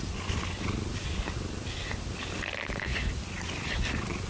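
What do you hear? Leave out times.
Domestic cat purring close to the microphone, with scattered small clicks and rustles.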